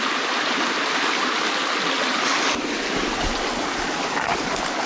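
Small rocky creek flowing steadily past the microphone, a continuous rush of water, with a brief sharper sound about four and a half seconds in.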